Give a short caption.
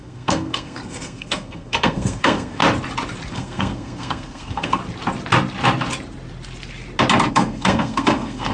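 Phillips screwdriver undoing screws in a steel PC case.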